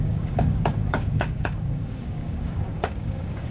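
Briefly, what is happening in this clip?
Meat cleaver chopping on a wooden cutting board.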